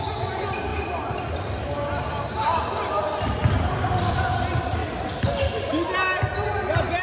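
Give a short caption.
Indoor basketball game echoing in a large gym: a ball bouncing on the hardwood, players' feet on the court, and indistinct voices calling out.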